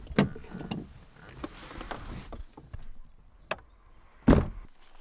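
Door of an old Land Rover Defender being unlatched and opened, with sharp clicks and knocks from the handle and door, then slammed shut with a loud thud about four and a half seconds in.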